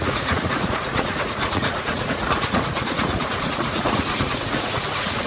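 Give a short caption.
A steam-hauled passenger train running at speed, heard from outside a carriage window: carriage wheels on the rails and wind rushing past, with steam from the locomotive ahead. The sound stays steady throughout.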